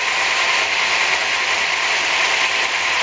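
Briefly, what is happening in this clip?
440 cubic inch small-block Chevrolet race engine running on an engine dynamometer, a loud, even, rapid mechanical chatter held at one steady speed with no revving.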